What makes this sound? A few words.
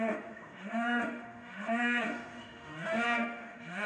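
cattle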